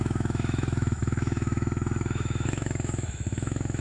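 Small motorcycle engine running under way at low speed with a fast, even firing beat, easing briefly about a second in and again past three seconds.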